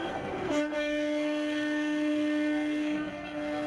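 A single steady, horn-like tone comes in about half a second in and is held at one pitch, dipping briefly near the end.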